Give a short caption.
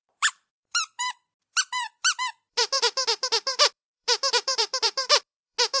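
Squeaky dog toy being squeezed.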